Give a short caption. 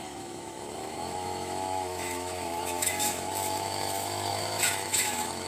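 Backpack brush cutter's small petrol engine running at high revs while cutting grass, its note wavering up and down as the load changes. Sharp clicks are scattered through it.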